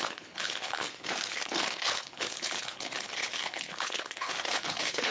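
A crinkly wrapper crackling and rustling as hands peel and crumple it off a small plastic toy pod, in a continuous run of crinkles.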